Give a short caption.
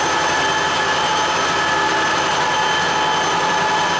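Freight train led by an EMD diesel locomotive rolling slowly past.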